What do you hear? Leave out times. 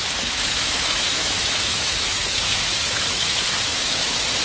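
Steady rush of running, splashing water like a fountain or stream, mostly high-pitched hiss with faint droplet ticks, unchanging throughout.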